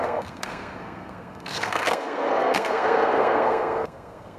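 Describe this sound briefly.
Skateboard fitted with three sideways trucks clacking on a concrete floor: several sharp pops and landings in clusters, with the wheels rolling in between.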